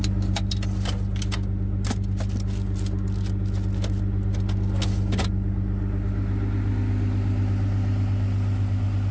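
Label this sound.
diesel generator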